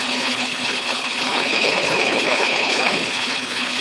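Metal lathe running with a cutter in its chuck milling a metal bar clamped in a vise on the cross slide: a steady machine hum, with a higher cutting sound coming in about one and a half seconds in.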